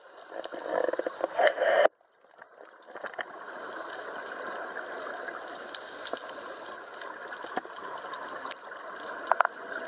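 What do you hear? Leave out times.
Underwater ambience picked up by a submerged camera: a steady gurgling water noise with surges of scuba bubbles, scattered sharp clicks, and the sound dropping out briefly a few times.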